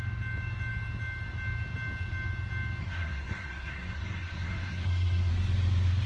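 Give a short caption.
Approaching CSX freight train's lead diesel locomotives rumbling, louder as they draw near.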